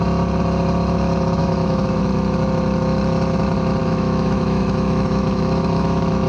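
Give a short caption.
1978 Johnson 115 hp V4 two-stroke outboard running steadily on the trailer, with one cylinder not firing properly.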